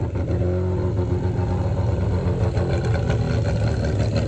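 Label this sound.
car engine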